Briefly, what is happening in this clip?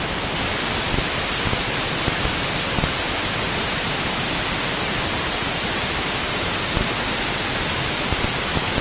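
Steady, even static hiss with no other sound in it: the dead audio track of a faulty helmet camera.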